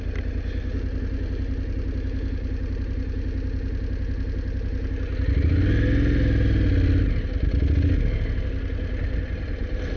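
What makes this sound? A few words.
motorcycle engine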